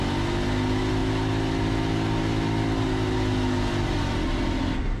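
V8 engine of a BMW E36, heard from inside the cabin while driving, pulling at a steady, nearly level pitch; the steady note drops away about five seconds in.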